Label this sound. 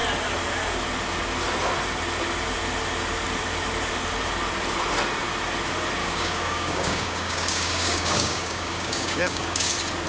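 machinery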